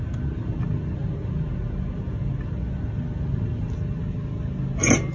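Steady low background rumble, with one short sharp clatter near the end.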